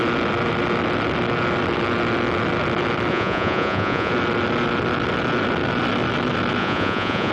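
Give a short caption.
An aircraft engine running steadily.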